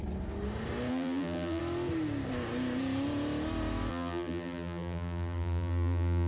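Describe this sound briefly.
Ford GT40's straight-piped V8 exhaust, loud: a few quick throttle blips, a steadier stretch.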